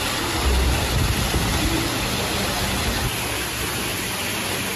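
A steady, even hiss of outdoor noise, with low rumbles now and then, the strongest about a second in.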